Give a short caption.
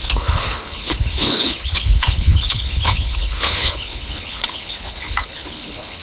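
Close-up eating sounds: chewing and slurping of noodles and rice.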